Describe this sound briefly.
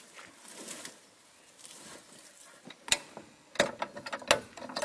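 Sharp metallic clicks from a high-lift rack-and-pin jack being pumped by its handle, its climbing pins catching on the steel rack as it lifts a vehicle.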